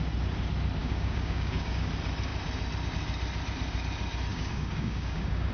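Air-cooled flat-four engine of a vintage split-window VW bus idling steadily, a low, even rumble.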